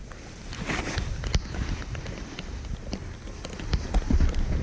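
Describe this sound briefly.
Snowboard sliding and scraping over packed snow, with wind rumbling on the action camera's microphone and scattered sharp ticks.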